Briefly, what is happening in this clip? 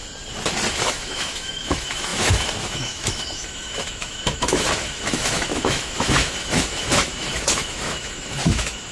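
Scattered light knocks, snaps and rustling from people moving about and handling wood and branches, a handful of knocks louder than the rest.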